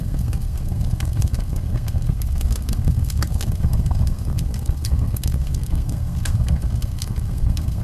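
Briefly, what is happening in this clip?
Fire burning.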